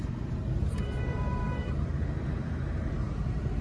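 Low, steady engine and road rumble inside a moving car's cabin, with a vehicle horn sounding once for just under a second, about a second in.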